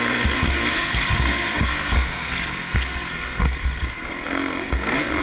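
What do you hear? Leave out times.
Dirt bike engine running hard over rough desert ground, its pitch rising and falling as the throttle is worked.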